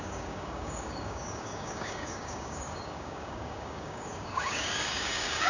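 Liquid fish emulsion fertilizer poured from a plastic jug into a bucket of water: a steady splashing that grows louder about three-quarters of the way through. Small birds chirp with short, high, falling notes.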